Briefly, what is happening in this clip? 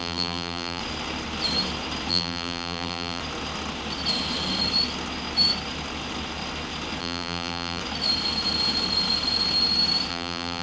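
Metal lathe spindle starting up and running steadily with a constant high whine.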